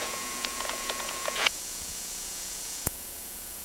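Camcorder tape audio: a steady high whine with small scattered clicks and room noise that cut off abruptly about 1.5 s in. A single sharp click follows near 3 s, then a low buzzing hum as the recording ends into a blank tape.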